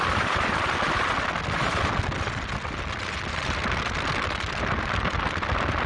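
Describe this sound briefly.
Steady rush of wind over the microphone and hissing spray from a 43-foot Scarab AVS offshore powerboat running at speed, with a low rumble underneath.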